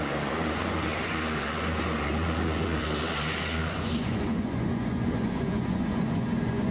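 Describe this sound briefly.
LCAC hovercraft under way: a steady drone from its gas-turbine engines and propellers.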